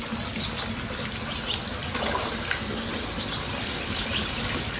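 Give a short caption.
Water pouring steadily into a koi pond from a fountain spout and inlet pipes, a continuous trickling splash with small scattered splashes.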